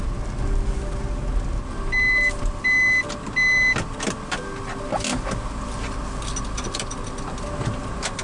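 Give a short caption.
Subaru Sambar kei truck heard from inside the cab, its engine running at low speed as it parks.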